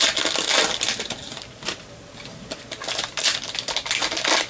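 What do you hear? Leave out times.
Trading cards being sorted and flicked by hand.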